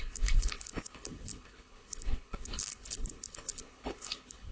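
Computer keyboard typing: irregular light key clicks with short pauses between them.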